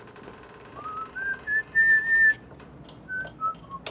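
A person whistling a tune in clear, pure notes. The notes rise in steps to a held high note, then shorter notes step down.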